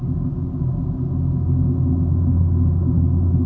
Vilnius, Lithuania, lifts base
Liepkalnis' winters skiing base. Geophone on lift's base
Vilniaus apskritis, Lietuva, 17 October 2020, ~14:00